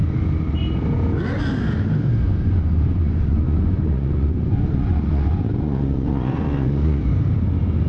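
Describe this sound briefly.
Motorcycle engine and exhaust running at low speed.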